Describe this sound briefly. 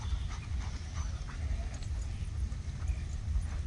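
A dog moving and sniffing about on grass, with faint scattered clicks and rustles, over a steady low rumble.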